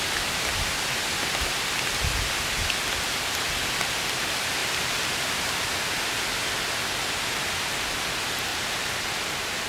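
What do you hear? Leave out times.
Heavy rain pouring down onto the forest canopy: a steady, even hiss.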